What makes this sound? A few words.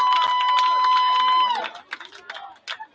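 tone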